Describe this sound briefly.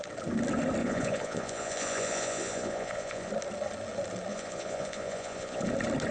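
Underwater scuba-dive sound: a steady drone with four low bubbling rumbles of exhaled air from a diver's regulator, each followed shortly by a brief hiss of inhaling through the regulator.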